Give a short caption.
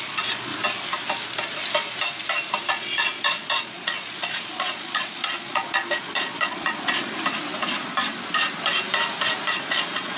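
Metal spatula rapidly tapping and scraping on a hot griddle as scrambled egg sizzles, with vehicle horns honking several times.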